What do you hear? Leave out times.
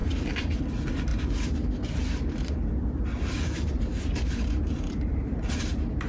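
Photobook pages being turned by hand, with paper rustling and crackling at irregular moments over a steady low hum.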